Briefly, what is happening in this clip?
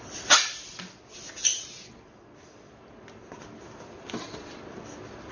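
Hand pump inflating a long latex modelling balloon.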